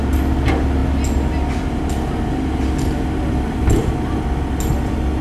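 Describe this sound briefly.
Komatsu PC130 hydraulic excavator's four-cylinder diesel engine running steadily under load while it digs soil and loads a dump truck, its note shifting slightly with the hydraulic work, with scattered short clicks.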